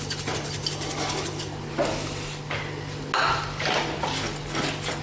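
Metal salt shaker shaken over a pot of cubed eggplant, rattling with quick light ticks. Then a few separate metal clanks, the loudest about three seconds in, as the shaker is set down and the aluminium pot is moved on the counter.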